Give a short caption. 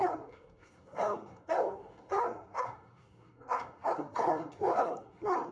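Dogs barking in a shelter kennel, in runs of rapid, sharp barks that come again and again with short pauses between them.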